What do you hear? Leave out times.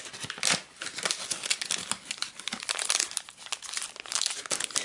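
Crinkling and tearing of MRE plastic-and-foil packaging as a ration pouch is torn open and the candy packet inside is pulled out and handled: a dense run of crackles with louder rustles now and then.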